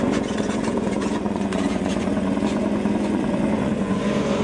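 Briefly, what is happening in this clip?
Off-road race buggy's engine running loud and steady at close range as the car sits in the pit.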